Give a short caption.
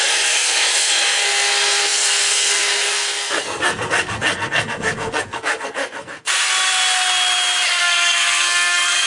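Benchtop table saw cutting tenons in hardwood, the motor whining steadily as the blade works through the wood.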